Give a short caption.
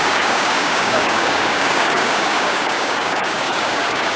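Ocean surf breaking and foaming over a rock shelf: a steady rush of churning seawater.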